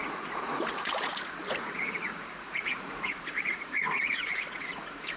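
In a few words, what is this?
fish splash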